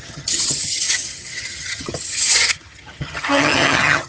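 A rough-sawn wooden board sliding and rubbing along a miter saw stand, a faint scraping hiss lasting about two seconds. It is followed near the end by a brief louder sound.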